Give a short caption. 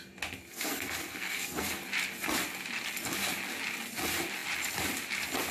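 Metal spoon stirring dry puffed rice in a plastic bowl.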